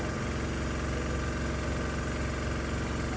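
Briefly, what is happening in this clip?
Fukui Railway RETRAM tram heard from inside its cab: a steady hum of its motors and running gear as it moves slowly along the street track.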